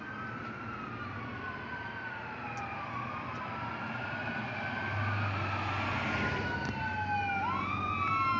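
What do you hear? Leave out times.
Emergency vehicle sirens wailing, rising and falling over and over.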